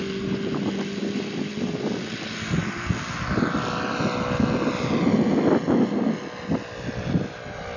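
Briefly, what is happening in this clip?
Model-aircraft four-stroke glow engine (OS FS-95V) turning a propeller.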